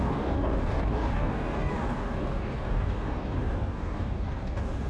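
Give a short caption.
Road traffic, including a truck, heard from a bicycle riding along a city street: a steady low rumble.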